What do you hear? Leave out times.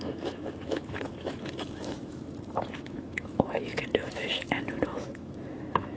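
Close-miked eating and food-handling sounds: many sharp wet clicks and soft rustling as fingers pull apart flaky grilled tilapia flesh and thin rice noodles, mixed with chewing sounds.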